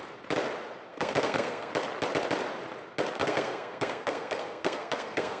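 Fireworks display: a rapid, uneven string of sharp bangs from shells bursting overhead, several a second, with crackling between the reports.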